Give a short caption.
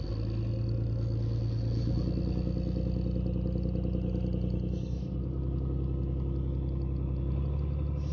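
An engine running steadily.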